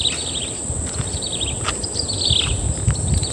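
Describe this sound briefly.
Outdoor wildlife.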